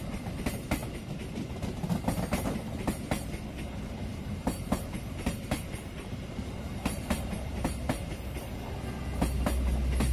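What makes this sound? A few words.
passing train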